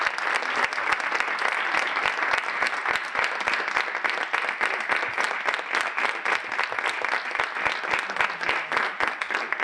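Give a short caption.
Audience applauding.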